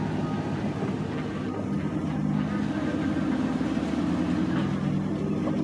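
A car engine running at low revs as a car pulls away. Its pitch steps up slightly about two seconds in and again near the end.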